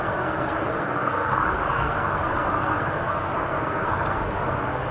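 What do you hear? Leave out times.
Distant drone of EMD diesel locomotives working upgrade, a steady low hum slowly getting louder as the train approaches. Small birds chirp now and then over it.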